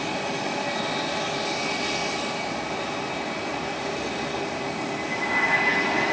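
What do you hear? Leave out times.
Airbus A319's twin IAE V2500 turbofans at takeoff thrust through the takeoff roll and climb-out.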